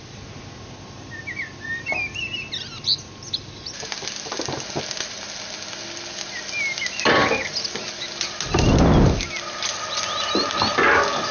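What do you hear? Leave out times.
Birds chirping in the background.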